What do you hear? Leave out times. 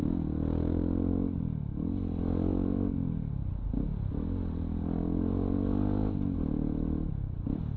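Yamaha WR155R's single-cylinder engine through an aftermarket racing exhaust, heard from the rider's seat while riding.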